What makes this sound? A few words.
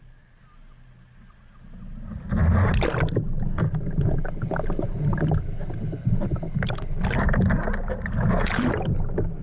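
kayak splashing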